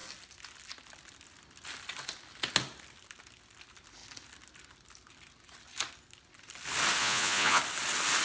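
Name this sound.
survival blanket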